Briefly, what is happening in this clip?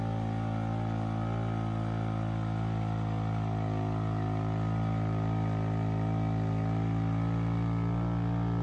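Engine of a mud-modified Honda Fourtrax ATV running under load as it pulls through deep mud.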